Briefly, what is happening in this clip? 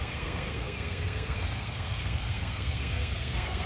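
Steady low rumble and hiss of outdoor background noise, with no distinct event.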